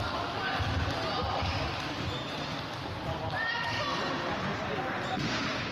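Table tennis balls clicking off tables and bats at many tables across a large, echoing tournament hall, over a hubbub of voices. A louder sharp knock comes near the end.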